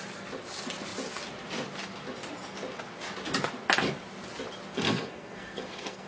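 Irregular knocks, clicks and scrapes of hand work at a wall, the loudest about four and five seconds in, over a faint steady hum.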